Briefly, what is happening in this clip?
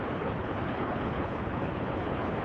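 Steady, loud rushing noise of the seashore, even throughout with no wave surges or breaks.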